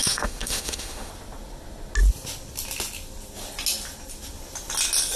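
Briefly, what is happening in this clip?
A metal toilet supply tube and tools being handled.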